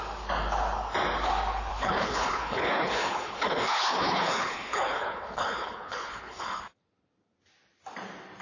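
Celluloid-type table tennis ball clicking off paddles and the table in a rally, a sharp tick about every half second with a short echo after each. The sound cuts out for about a second near the end, then the ticking resumes more faintly.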